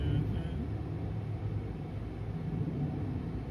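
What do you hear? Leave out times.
Steady low rumble with an even background haze, of the kind heard as road or engine noise from a moving vehicle.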